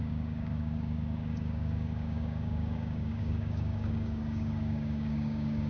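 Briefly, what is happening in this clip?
Heavy truck's diesel engine running steadily at low speed, hauling a heavy load.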